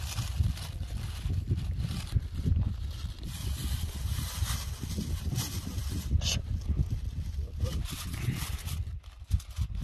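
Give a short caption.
Wind buffeting the microphone with a heavy, gusting rumble, over crackling and rustling from a plastic bag and aluminium foil being handled.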